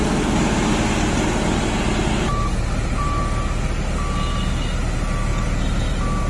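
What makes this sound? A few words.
road roller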